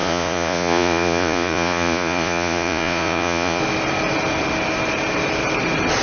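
Steady hum and whine of automated production-line machinery in an electric-motor assembly hall, with a high steady tone that cuts off near the end.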